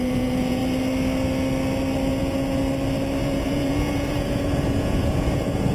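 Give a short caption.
Sport motorcycle engine running at track speed, its note drifting down and stepping lower a few times through the corners, under heavy wind and tyre-road rush on a camera mounted low by the front wheel.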